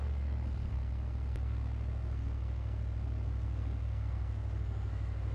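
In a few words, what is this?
truck exhaust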